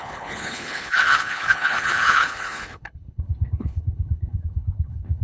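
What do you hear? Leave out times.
Bosch circular saw cutting 3/4-inch marine plywood, steady and loud, in short clips that cut in and out abruptly.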